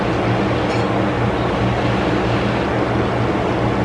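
Steady low hum with an even hiss, a room's background noise of the kind a fan or air conditioner makes, with one faint tick about a second in.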